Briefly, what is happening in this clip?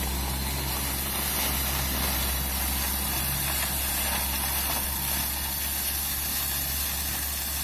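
Zetor 9641 tractor's turbo diesel engine running steadily under load, driving an FAE forestry mulcher that shreds brush and grass: a constant low drone.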